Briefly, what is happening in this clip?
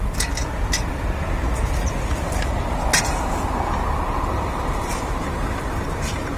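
Scattered light clicks and taps of dry twigs being handled and dropped into a tin-can wood stove, over a steady low rumble.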